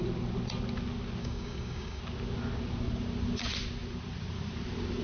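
A Weihrauch HW90K 4.5 mm gas-ram (Theoben-patent) air rifle firing once: a single sharp shot about three and a half seconds in, after a faint click near the start. The shooter judges the gas ram lightly charged, at around 220 m/s. A steady low hum runs underneath.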